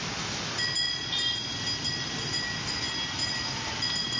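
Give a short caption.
Dense street traffic, mostly motorbikes and scooters: a steady rumble of many small engines, with horns beeping on and off over it.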